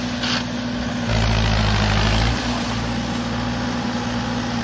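Tractor engine running steadily as it works through a flooded paddy field on cage wheels, getting louder twice, for about a second near the middle and again near the end.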